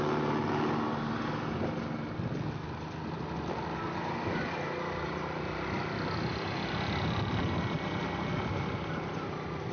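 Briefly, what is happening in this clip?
Motorcycle engine running as it rides along the road, with wind rushing over the microphone.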